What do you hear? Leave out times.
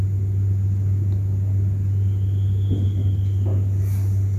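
A steady low hum.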